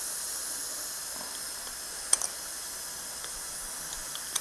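Steady hiss of a dental surgical suction tip drawing air and fluid, with two sharp clicks of steel instruments touching, about two seconds apart.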